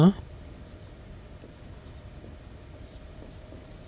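Marker pen writing on a whiteboard: a string of faint, short strokes spread over a few seconds.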